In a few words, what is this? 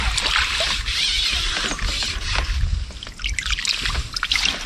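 water splashing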